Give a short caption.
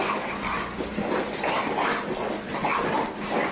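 Boxer dog vocalizing in short, irregular bursts while chasing a laser dot.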